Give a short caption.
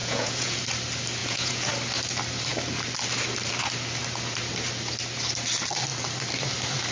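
Foil wrapper of a Pokémon booster pack crinkling and rustling as it is pulled open by hand.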